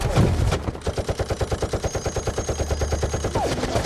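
Machine gun firing a long continuous burst in a film soundtrack, about ten shots a second, with a short falling whine near the end.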